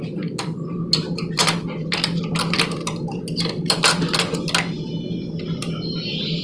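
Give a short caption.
A run of irregular small clicks and taps, about fifteen to twenty with uneven gaps.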